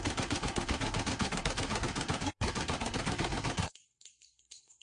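Rapid automatic gunfire, about ten shots a second, with a short break about two and a half seconds in, punching holes through steel plate. It stops about four seconds in and gives way to faint metallic tinkling.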